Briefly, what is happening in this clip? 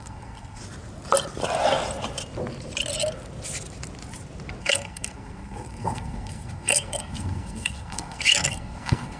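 Ignition coils of a VW 1.8T engine being pulled up out of the spark plug wells by hand.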